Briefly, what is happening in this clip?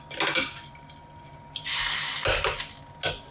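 Wire-mesh skimmer knocking and clinking against an enamelled pot while peaches are scooped out of hot water.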